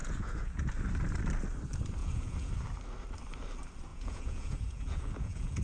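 Wind buffeting an action camera's microphone as a mountain bike descends a dirt trail at speed, with tyres rolling over loose dirt and scattered clicks and rattles from the bike.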